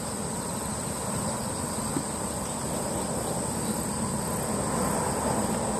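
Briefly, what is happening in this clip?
Steady high-pitched chirring of insects in the surrounding vegetation, unbroken throughout.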